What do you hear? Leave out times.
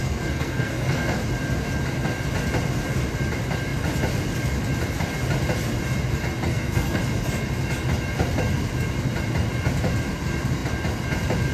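Aurizon minerals freight train's wagons rolling past in a steady, continuous rumble.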